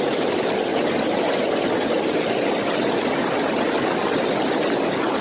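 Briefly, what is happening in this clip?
Massage pool jets churning the water: a steady, loud rushing of bubbles.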